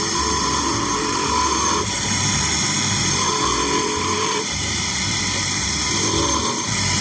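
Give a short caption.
Bench grinder running while a diamond wheel dresser is pressed against the spinning abrasive wheel and worked across it, grinding the face of a wheel that has worn out of square back to true. The grinding noise swells and eases a few times as the dresser bears on the wheel.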